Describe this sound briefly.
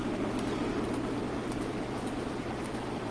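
Model passenger train running along its track with a steady rumble of wheels on rail, light clicking, and a constant low hum underneath.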